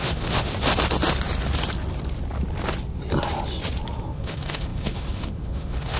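Dry leaves and grass stems rustling and crackling as fingers dig around a thistle oyster mushroom and pull it from the ground.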